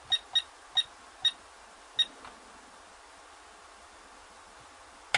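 Five short high beeps from a ToolkitRC M6D AC battery charger as its thumb wheel is turned through the battery-type menu, then two clicks near the end.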